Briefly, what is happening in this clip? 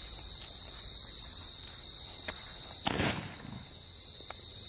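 Small aerial firework shots going off one after another.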